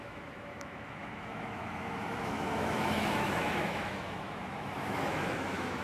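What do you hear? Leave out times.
Highway traffic passing close by: cars and long-distance sleeper coaches going by at speed, their engine and tyre noise swelling and fading with each pass.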